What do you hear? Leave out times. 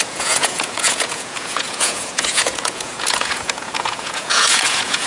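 Handling noise from the hand-held recording camera.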